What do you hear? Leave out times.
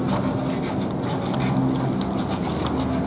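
Background ambience: a steady low hum with short pitched segments coming and going, and scattered light clicks and ticks throughout.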